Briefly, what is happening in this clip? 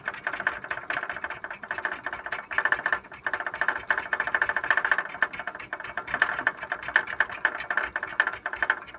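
Rapid, dense mechanical clicking and rattling in two long stretches.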